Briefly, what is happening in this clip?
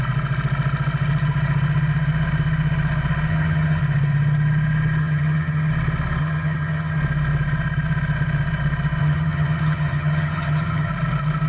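Motorcycle engine running steadily under way, heard from a camera mounted on the bike.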